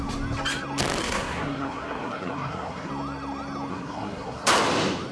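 Police siren yelping rapidly, about four rises and falls a second, with gunshots: one about half a second in and two louder ones near the end.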